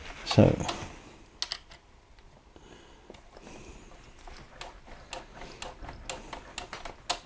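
Light clicks and taps of small metal parts and a hand tool being handled on a workbench, a few early on and a quick scatter of them in the second half.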